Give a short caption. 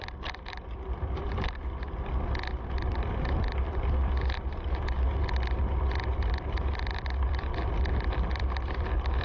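Riding noise from a bicycle-mounted camera: wind buffeting the microphone as a steady low rumble.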